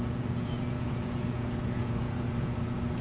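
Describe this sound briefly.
Steady machine hum, low and even, with a few faint ticks scattered through it.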